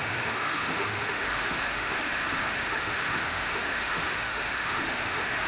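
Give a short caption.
Automatic flip-top cap assembling machine running at high speed.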